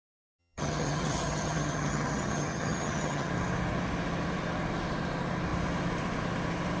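Steady outdoor noise with a low engine hum of distant vehicles, starting about a second in and cutting off suddenly near the end.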